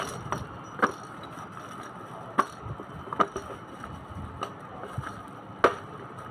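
Plastic parts of a baby walker knocking and clicking as they are handled: about seven short, sharp taps at uneven intervals, with the toy tray and a bagged rattle piece still in their plastic wrapping.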